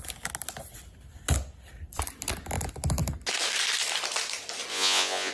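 Clear plastic shrink-wrap being opened and pulled off a handheld meter. Scattered crackles and snaps come first, then a continuous crinkling rustle from about three and a half seconds in.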